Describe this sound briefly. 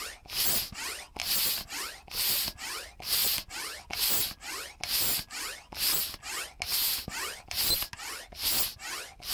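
Bicycle pump worked in quick, even strokes, each stroke a short hiss of air.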